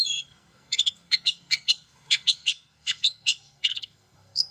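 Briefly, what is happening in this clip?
Long-tailed shrike (cendet) singing a fast chatter of short, high notes in bursts, broken by brief pauses.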